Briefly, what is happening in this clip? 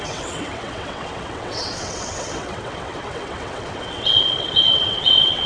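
Birds chirping over a steady rush of running water.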